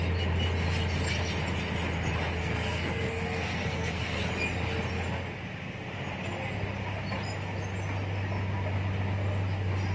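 Komatsu D31PX crawler bulldozer's diesel engine running with a steady low drone as it works. The engine note dips briefly a little past halfway, then comes back slightly higher.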